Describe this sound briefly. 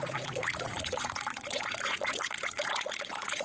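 Water trickling and splashing steadily in an aquarium with a waterfall feature.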